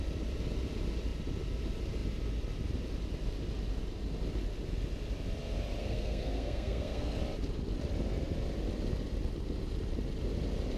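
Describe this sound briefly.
BMW F650 GS Twin's parallel-twin engine running under way, buried in heavy wind rumble on the microphone; the engine note climbs in pitch several times as the bike accelerates.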